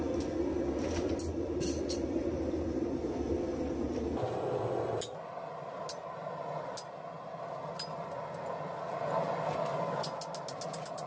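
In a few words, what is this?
hammer on anvil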